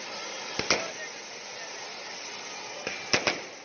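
Ground fountain fireworks spraying with a steady hiss, with firecrackers going off in sharp bangs: two just under a second in and a quick cluster of three past the three-second mark.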